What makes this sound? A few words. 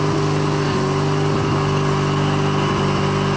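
lawn tractor engine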